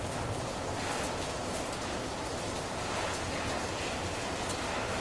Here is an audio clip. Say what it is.
Medium Rain Ambience Tin Roof Top edlarez vsnr
Medium Rain Ambience hitting a Tin Roof top edlarez vsnr
rain, medium, ambience, soft, raining